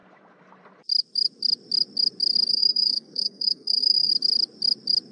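Crickets chirping, the usual night-ambience effect: short high chirps in an uneven rhythm that start about a second in, over a low steady hiss.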